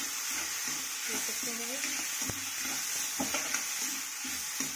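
A spatula stirring and scraping a frying masala of peanuts and green peas in a steel kadhai over a steady sizzle, with a few light clicks of the spatula against the pan.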